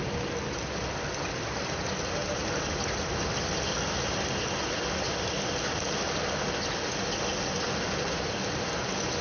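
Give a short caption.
Steady rain: a dense hiss with the patter of individual drops, slowly growing louder.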